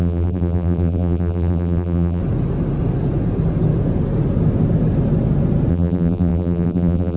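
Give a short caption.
Steady cabin noise inside a Boeing 777-200ER in cruise, heard from an economy seat: a constant low rumble of engine and airflow noise.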